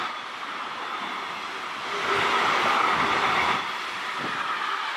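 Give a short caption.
Container freight train passing at speed, its wagons' wheels running and clattering on the rails in a loud, steady noise.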